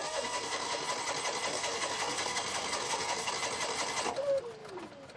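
Honda EU6500is inverter generator's engine being cranked by its starter for about four and a half seconds with a fast, even pulsing. The pitch rises as it spins up and falls as it winds down, and the engine does not catch: the generator has broken down.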